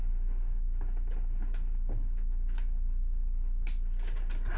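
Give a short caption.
Seibu 2000 series electric train standing still: a steady low hum from the under-floor equipment with occasional sharp clicks.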